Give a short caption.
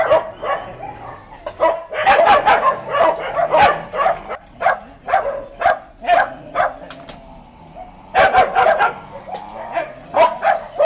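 Many dogs barking and yipping over one another almost without a break, a pack eager to be fed as food is dished into bowls.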